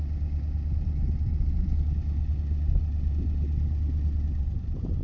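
1976 International 1800 grain truck's engine idling steadily with a low rumble. The steady note breaks up near the end.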